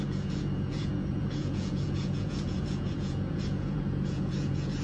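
Cleaver shaving the skin off a piece of winter melon: faint, irregular scraping strokes over a steady low hum.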